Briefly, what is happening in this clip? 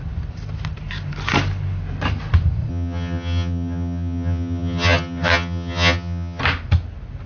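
Tarot cards being handled and laid down on a table.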